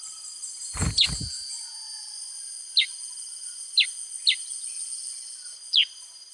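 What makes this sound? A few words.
bulbul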